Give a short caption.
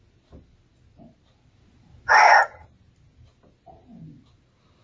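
Lightsaber hilt's LGT sound board playing short voice clips through its small built-in speaker as the sound fonts are cycled.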